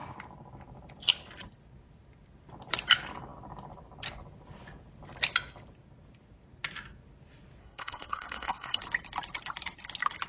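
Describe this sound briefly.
Eggs cracked one after another against the rim of a ceramic bowl: a few separate sharp taps.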